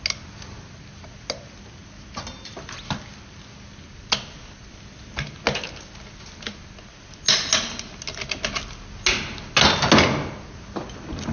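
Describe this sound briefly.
Ratchet wrench clicking in short runs of quick ticks as motorcycle brake disc bolts are tightened in turn, with scattered sharper clicks of metal tools against the bolts and disc.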